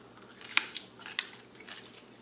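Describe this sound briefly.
Close-up chewing and crunching on pickles: irregular crisp crunches and wet mouth clicks.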